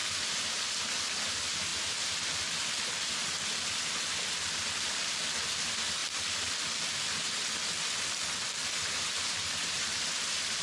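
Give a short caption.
Small waterfall and stream rushing steadily.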